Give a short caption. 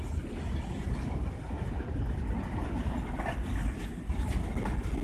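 Long train of empty freight wagons rolling past close by: a steady rumble of steel wheels on the rails, with clicking as the wheels pass over the rail joints.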